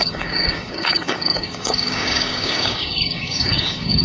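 Crickets chirping in a steady, high, pulsing rhythm, with three sharp knocks in the first two seconds.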